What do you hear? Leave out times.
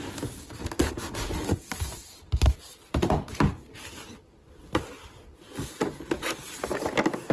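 A cardboard gift box being handled by hands: the card rustling and scraping as it is slid and opened, broken by frequent sharp taps and a few louder knocks.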